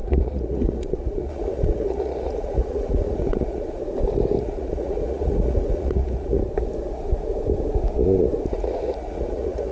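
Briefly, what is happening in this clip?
Muffled underwater rumble and water movement heard through a submerged camera's housing, with occasional sharp clicks.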